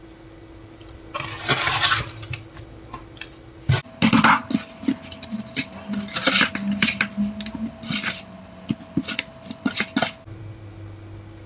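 A spoon tossing spice-coated fish pieces in a metal mixing bowl, clinking and scraping against the bowl with wet squishing of the coated fish. Faint at first, then a busy run of clinks and scrapes from about three and a half seconds in, loudest just after it starts, stopping suddenly near the end.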